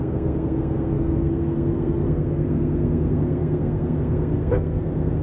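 Steady engine hum and road noise inside the cabin of a moving car cruising at an even speed.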